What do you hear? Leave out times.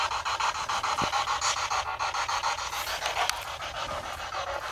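Ghost-hunting spirit box (radio sweep device) scanning through stations: a fast, even chopping of radio static.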